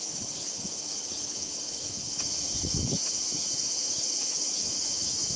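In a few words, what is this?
cicada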